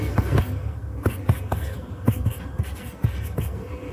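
Stylus writing on a tablet screen: a run of quick, irregular taps and short scratches as numbers are written, over a steady low hum.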